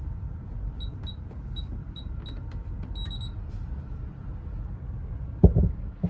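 Beko condenser tumble dryer's control panel giving a quick run of about seven short high beeps as its programme dial is turned round to Off. Later come a couple of sharp knocks, the loudest sounds.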